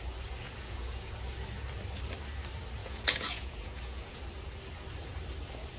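Clear plastic film being torn and pulled off a cardboard box: a few faint crinkles, then one sharp crackle about three seconds in, over a low steady background rumble.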